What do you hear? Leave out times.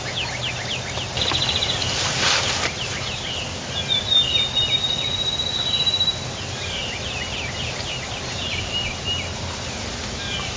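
Wild turkeys and songbirds in a spring field: songbird trills and chips come and go.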